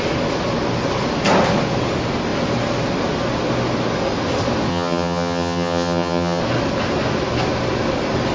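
Steady hum and hiss of food deep-frying in a black wok over a gas burner. A sharp metal clack comes about one and a half seconds in as the wire skimmer strikes the wok, and a short scraping rush comes near the end.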